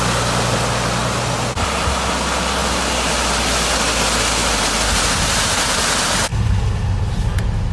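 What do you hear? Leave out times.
Motor vehicles on a flooded road: an engine hums steadily under a loud rush of water spray thrown up by tyres driving through standing floodwater.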